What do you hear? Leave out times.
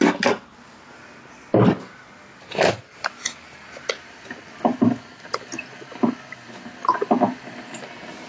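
A series of irregular clicks and knocks.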